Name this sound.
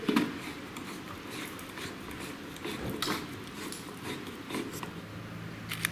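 hammer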